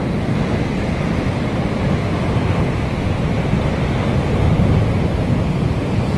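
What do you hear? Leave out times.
Sea surf breaking and washing against the foot of limestone cliffs, a continuous rushing that swells and eases.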